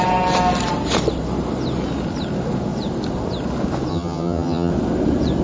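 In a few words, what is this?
livestock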